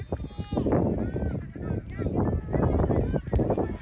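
Several voices shouting and calling out across a soccer field during play, raised calls rising and falling in pitch, with a single sharp knock about three and a half seconds in.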